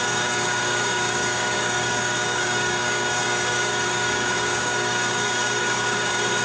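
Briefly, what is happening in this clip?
Metal lathe running steadily while a carbide insert takes light cuts along thin 316 stainless rod, turning a long tapered point. It is a steady machine sound with several whining tones.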